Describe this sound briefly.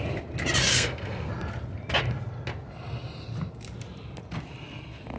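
House door opened and pushed shut, with short knocks and swishing as it moves.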